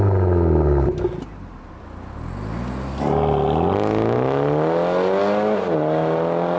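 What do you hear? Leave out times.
BMW G20 330i's B48 turbocharged four-cylinder engine repeatedly revved while stationary, through an aftermarket valvetronic catback exhaust with catless downpipes.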